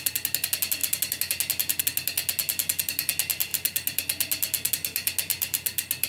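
Bicycle rear-hub freewheel ticking as the wheel spins without pedalling: a fast, even run of clicks, about a dozen a second.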